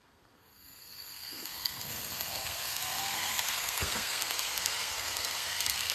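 Kato model Amtrak ALC-42 locomotive running along the track with its passenger cars: a small electric motor whining, rising in pitch as the train picks up speed, over the rattle of wheels on the rails. The sound builds from about half a second in and cuts off just before the end.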